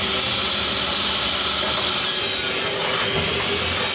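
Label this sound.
CNC router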